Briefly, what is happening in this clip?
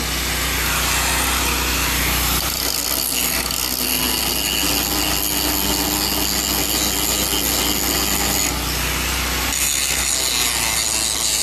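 Rasping, scraping tool work on the steel of a rusty tank seam, over a steady low hum.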